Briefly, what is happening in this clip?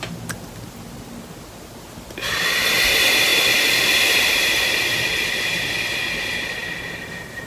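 A woman's slow, deep breathing.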